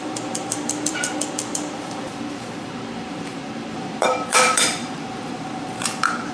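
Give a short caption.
Eggs cracked one after another against the rim of a glass bowl: a series of sharp taps with a short glassy ring, often two or three close together, over a faint steady hum.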